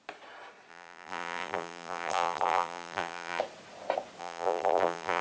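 Handling noise of a Barbie doll and plastic toy kitchen playset: irregular small clicks, knocks and rubbing, starting about half a second in.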